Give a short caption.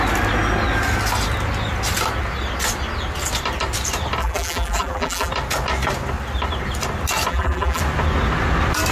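Lumps of charcoal clicking and clinking as they are shifted by hand inside a steel wheel-rim fire pit, many small sharp clicks.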